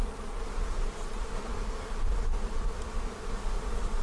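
Honeybees buzzing steadily around an open hive with frames pulled, a constant hum with a low rumble underneath.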